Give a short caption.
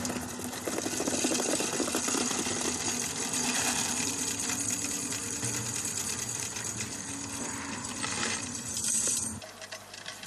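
Dense metallic jingling and rattling of tambourines rolling and tumbling over desert sand, heard from a video artwork played through loudspeakers into a lecture hall.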